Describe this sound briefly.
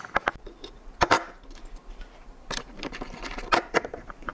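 Hand assembly of a skateboard: irregular sharp clicks and metallic clinks as wheels with bearings and washers go onto the truck axles and the axle nuts are turned with a skate tool's socket.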